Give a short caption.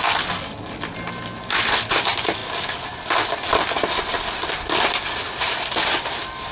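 Plastic bubble wrap being cut, pulled and crumpled by hand, crinkling and crackling in irregular bursts.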